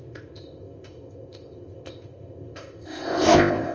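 Wet mouth clicks and smacks from chewing food and licking fingers. About three seconds in, a loud rushing swell rises and fades over about a second.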